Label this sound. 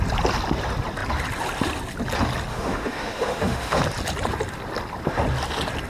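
rowboat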